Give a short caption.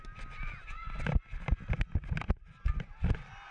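Rumble and knocks of wind and handling on a body-worn GoPro's microphone, over a background of crowd chatter.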